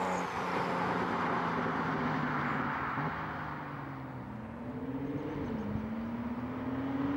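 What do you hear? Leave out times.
A Porsche 911 997.2 Turbo S's twin-turbo flat-six pulls away hard on its stock exhaust. The engine note climbs and drops sharply with each quick upshift. Later it accelerates again toward and past close by.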